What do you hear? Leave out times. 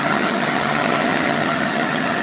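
Alluvial gold ore washing machinery running steadily: a constant mechanical hum with a few steady tones over an even rushing noise.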